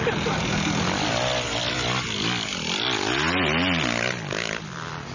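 Dirt bike engine revving up and down several times under hard riding, loudest about two and a half to three and a half seconds in, then easing off, with other bikes running in the background.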